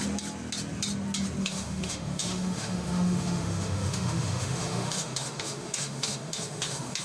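A metal spoon and fork clinking and scraping on a plate of fried rice as someone eats, with a steady low hum underneath.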